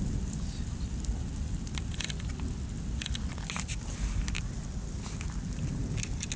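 Hailstorm: hailstones pelting a grassy yard, with scattered sharp clicks of individual stones striking over a steady low rumble.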